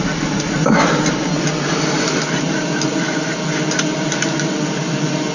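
Spinning fishing reel being handled and cranked: faint, scattered small clicks over a low steady hum, with one short louder sound about half a second in.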